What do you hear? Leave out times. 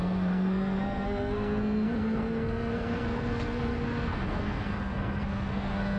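Honda K20 four-cylinder engine of an NSX time-attack race car at speed on track, climbing steadily in pitch through each gear and dropping at every shift and braking zone.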